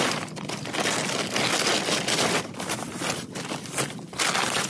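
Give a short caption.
Tent nylon floor rustling under a hand.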